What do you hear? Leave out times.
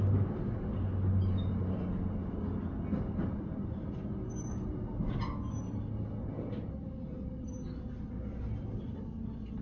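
Electric commuter train slowing into a station, heard from inside the car.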